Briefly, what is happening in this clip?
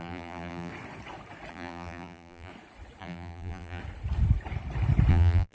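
Creek water running steadily over a low concrete sill and shallow gravel riffles. A brief low rumble.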